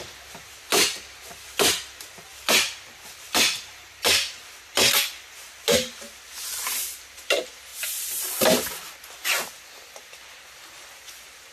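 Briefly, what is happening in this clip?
A blade chopping into wood.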